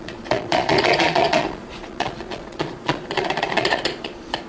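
Red plastic funnel rattling and tapping against the rim of a stainless steel extraction column as ground lavender is shaken down through it, in two spells of quick clicking taps.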